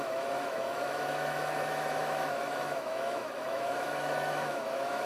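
Steady electrical whirring with a whine that slowly wavers in pitch and a low hum that comes and goes, typical of a power inverter and its cooling fan running under the load of a 200-watt immersion heater.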